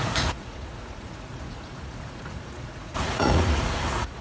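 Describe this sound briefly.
Metal ladle stirring a coconut-milk stew in a nonstick frying pan, in two short bouts, each with sharp knocks of the ladle against the pan.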